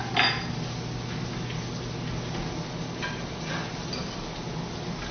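Vegetables frying in butter in a pan on a gas range: a steady sizzle over a low hum. A sharp metal clink comes about half a second in, and a few light clicks follow later.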